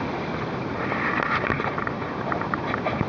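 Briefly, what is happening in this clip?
Scuba breathing heard underwater.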